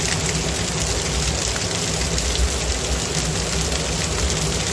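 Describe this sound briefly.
Small waterfall spilling down a rock face and splashing onto the stone below: a steady, even rush of falling water.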